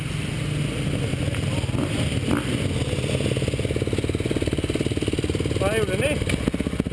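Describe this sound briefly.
Motocross bike engine running at low speed.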